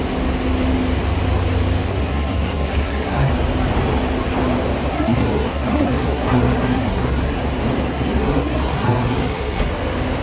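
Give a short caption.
Steady low diesel rumble of heavy construction machinery.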